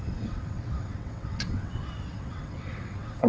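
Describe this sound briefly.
Plastic chess piece set down on a roll-up vinyl board over a park table.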